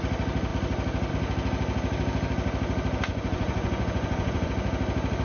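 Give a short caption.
Small Briggs & Stratton 13.5 hp engine on a mini excavator running steadily just after starting, its alternator under test.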